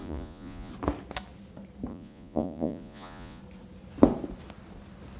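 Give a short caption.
A whiteboard being wiped with a cloth duster and written on with a marker: soft rubbing with a few short knocks and taps against the board.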